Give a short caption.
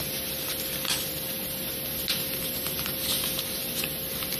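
A sheet of paper being folded and creased by hand for origami: irregular crisp crackles and taps.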